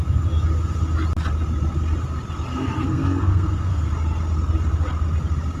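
Steady low motor hum with a faint steady whine above it, and a couple of light taps about a second in.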